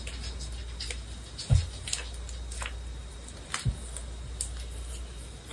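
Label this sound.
hand handling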